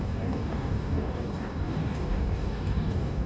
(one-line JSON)
{"title": "Bahnhofplatz, Kaffee mit Aussicht auf Trams und Menschen", "date": "2011-07-08 13:10:00", "description": "französisch angehauchtes Kaffee mit Aussicht auf Touristen und ein- und ausströmenden Menschen Bahnhof Basel", "latitude": "47.55", "longitude": "7.59", "altitude": "279", "timezone": "Europe/Zurich"}